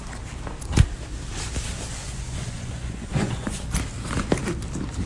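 Handling noise from a phone being carried and moved around: one sharp knock about a second in, then a run of irregular clicks, knocks and rustles.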